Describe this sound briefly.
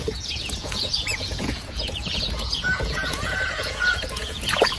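A flock of ducklings peeping continuously in high, rapid chirps, with a few louder clucks from the chickens now and then.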